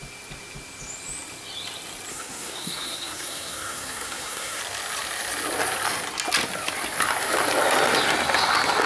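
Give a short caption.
Model trains running on the layout.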